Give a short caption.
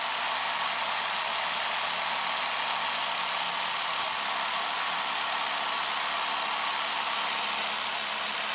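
Motorized LEGO model of a Toyota 4A-GE four-cylinder engine running: a steady plastic clatter and whir from its 2x2 pistons and belt-driven pulleys.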